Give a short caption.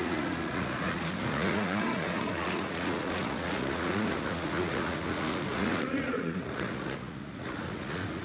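Dirt bike engines revving up and dropping off again and again as riders take the jumps on an arenacross track.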